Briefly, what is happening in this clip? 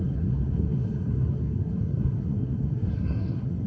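Cabin noise of a Boeing 737 MAX 8 on approach, heard from a window seat: a loud, steady low rumble of the CFM LEAP-1B engines and airflow. Over it, a few faint voices rise and fall now and then.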